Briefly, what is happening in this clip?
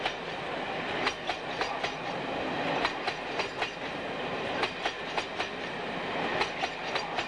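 Class 47 diesel locomotive approaching under power, its engine growing louder.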